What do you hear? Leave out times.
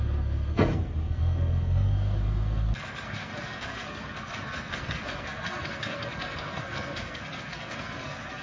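Heavy diesel earthmoving machinery running with a deep engine rumble, broken by a few sharp metallic clanks.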